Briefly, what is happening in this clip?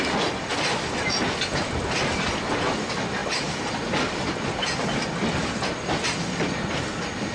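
Steam locomotive on the move, its running noise a dense fast clatter.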